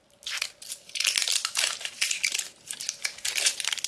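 Tight plastic shrink wrap crinkling and crackling as it is peeled off a tin ornament ball by hand. It starts about half a second in.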